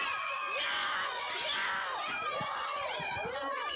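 A group of children shouting and cheering all at once, loud and without a break, cheering on balloon rockets racing along their strings.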